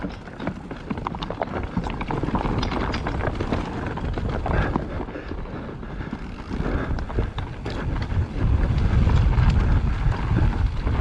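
Electric mountain bike riding fast down a rocky trail: tyres crunching over loose stone, with a constant clatter of sharp knocks and rattles from the bike over the rough ground. About eight seconds in, a stretch of low wind rumble on the microphone grows louder for a couple of seconds.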